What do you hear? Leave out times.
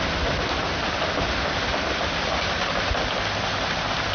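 Small hailstones falling on a garden bed, lawn and pavement: a steady hiss of pellets with many sharp little ticks of single stones striking.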